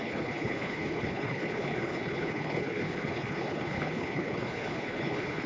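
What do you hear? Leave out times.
Steady cabin noise of a Ryanair Boeing 737-800 in flight, heard from a window seat: the CFM56 turbofan engines and rushing airflow as an even rush with a steady high hum on top.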